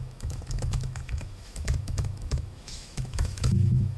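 Typing on a computer keyboard: a quick run of key clicks entering a line of code, with one louder, heavier key press near the end.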